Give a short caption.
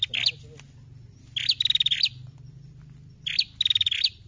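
Female rufous-headed tailorbird (prenjak) calling.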